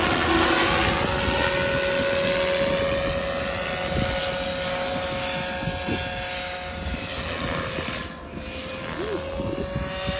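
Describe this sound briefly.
SAB Goblin 570 electric RC helicopter in flight: a steady high whine from its 6S-powered motor and main rotor. The pitch wavers and swings up and down as it banks and passes.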